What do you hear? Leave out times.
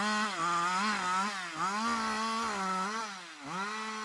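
Husqvarna 560 XP two-stroke chainsaw limbing a fallen tree.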